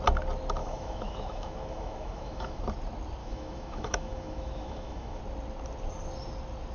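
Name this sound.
water pistol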